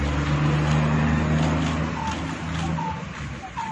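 A motor vehicle engine running with a steady low hum that fades away about three seconds in. A few short high chirps come near the end.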